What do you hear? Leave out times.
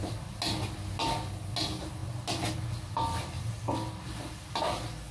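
Metal spatula knocking and scraping against a metal wok as fried tempeh and peanuts are stirred.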